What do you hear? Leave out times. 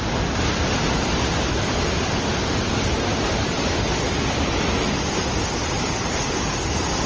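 Rhine Falls' white water crashing down right beside the listener: a loud, steady rush of falling water.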